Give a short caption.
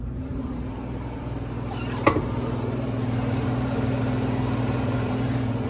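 Geothermal heat pump running on a thermostat call, its newly fitted half-horsepower blower motor with a 10 µF run capacitor humming steadily.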